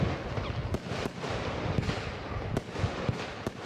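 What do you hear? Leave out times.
Weco 'Terminator' 19-shot firework battery firing.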